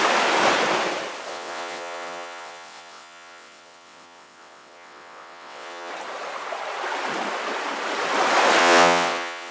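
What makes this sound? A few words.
ocean waves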